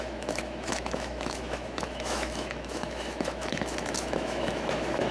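Brownie batter being stirred by hand in a plastic tub, with irregular light taps and clicks of the stirring utensil against the plastic that come faster in the second half.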